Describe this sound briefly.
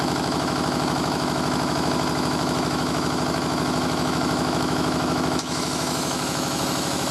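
Petter AVA1 single-cylinder diesel engine running steadily, driving a Dale Panther generator.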